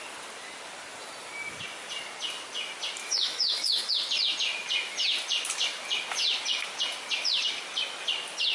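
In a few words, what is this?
bird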